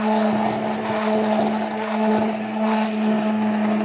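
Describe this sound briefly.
Handheld immersion blender running steadily in a glass measuring cup of hot chocolate mixture.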